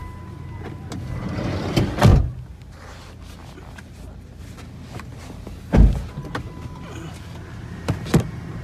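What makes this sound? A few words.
vehicle interior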